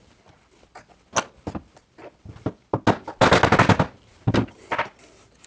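A metal punch working the negative bullet pin out of a plastic EC5 connector housing on a wooden block: scattered sharp clicks and taps, with a quick rattling run of clicks about three and a half seconds in.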